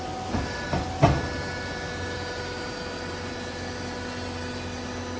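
Vertical hydraulic clothing baler running as its press plate drives down and compresses used clothes: a steady hum and whine from the hydraulic power unit. About half a second in come three quick metallic clunks, the last the loudest, and the machine's whine changes pitch.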